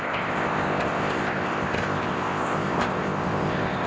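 Steady machinery noise and low hum of a truck assembly plant floor, with a thin high-pitched whine and a light click about three seconds in.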